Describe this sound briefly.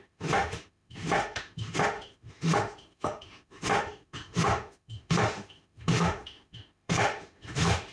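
Kitchen knife chopping leeks on a plastic cutting board.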